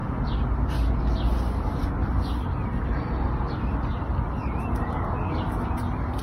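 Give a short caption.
Small garden birds chirping.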